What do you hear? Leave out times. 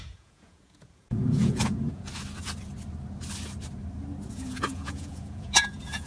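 Hand-played slime giving quiet, scattered sticky clicks and pops as it is poked, stretched and pressed.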